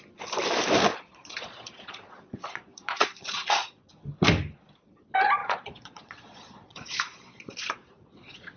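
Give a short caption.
Irregular rustling, scuffing and knocking of a person moving about a small room.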